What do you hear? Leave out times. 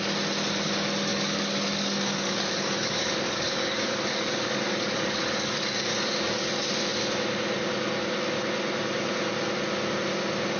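Truck-mounted hydraulic crane's engine running steadily at a constant speed while it lowers a load.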